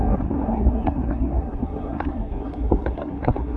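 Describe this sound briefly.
Underwater sound in a garden goldfish pond: a steady low hum with a few held tones, broken by many short, scattered clicks and pops.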